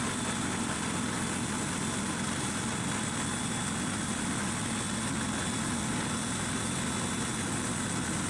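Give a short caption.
Portable bandsaw mill running, its gasoline engine and band blade sawing through a white ash log in a steady drone and hiss.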